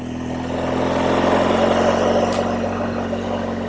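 BMW motorcycle running at low road speed, picking up a little speed, with a steady low engine note under a rush of wind and road noise that swells about halfway through and then eases.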